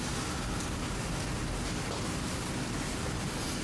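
Steady low rumble of classroom background noise, with a faint click about two seconds in.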